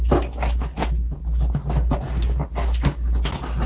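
Scissors cutting along the packing tape on a cardboard box: a run of short snips and scrapes, the sharpest one about a third of a second in.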